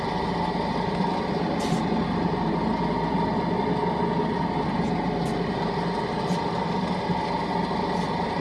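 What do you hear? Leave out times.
Stainless-steel vibro sifter (vibratory sieve) running, its vibrating motor giving a steady hum and buzz with a constant whine, while powder is sifted across the screen. A few faint ticks come through now and then.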